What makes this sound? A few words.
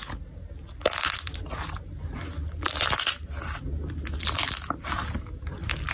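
slime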